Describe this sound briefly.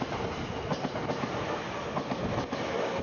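JR East E231 series electric train running past as it slows into a station, its wheels clacking over rail joints.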